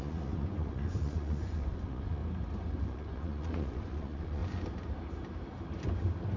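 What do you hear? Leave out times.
Range Rover Evoque driving slowly through shallow water, heard inside the cabin: a steady low engine and road rumble.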